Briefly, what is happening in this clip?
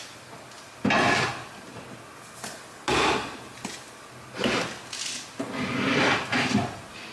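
Kitchen handling sounds.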